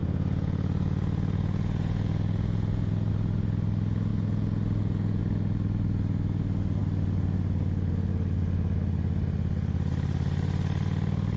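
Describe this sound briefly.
Yamaha XVS1300CU Stryker's V-twin engine running steadily while cruising, with wind noise from the ride.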